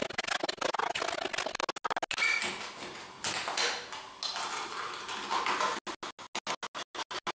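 Scratching, scraping and clicking of hand craft work on a paper cup and other materials at a desk, with a craft knife cutting in. About six seconds in it turns into a fast, even run of short clicks, about five a second.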